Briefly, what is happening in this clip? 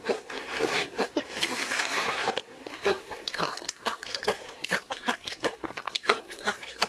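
Close-miked crunching and chewing of soft, powdery ice dusted with matcha powder: repeated bites, each a dense run of crisp crackling crunches.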